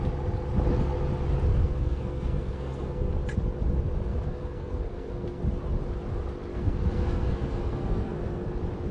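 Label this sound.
engine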